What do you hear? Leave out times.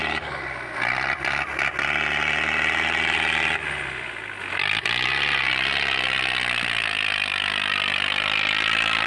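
A farm tractor's diesel engine revving up and easing off again and again under heavy load as it strains to pull a trolley piled high with sugarcane, with a few brief knocks in between.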